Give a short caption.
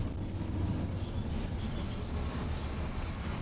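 Moving bus heard from inside the cab: a steady low engine and road rumble with a constant rattle and tyre hiss.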